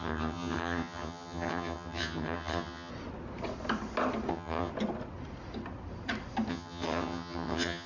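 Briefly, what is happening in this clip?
Irregular light clicks, taps and rustling as wires and connectors are worked by hand through a plastic BMW E90 headlight housing.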